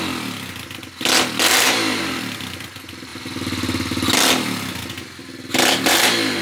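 SSR 125 pit bike's single-cylinder four-stroke engine revved from idle three times, its pitch climbing and falling back each time; so loud.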